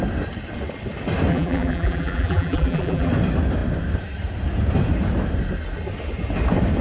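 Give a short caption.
Freight train cars rolling past close by: a steady low rumble with the wheels clicking over the rail joints.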